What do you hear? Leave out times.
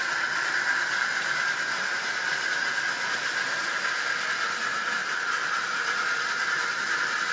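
Model railway goods train running on the layout: a steady whir from the locomotive's electric motor and wheels on the track.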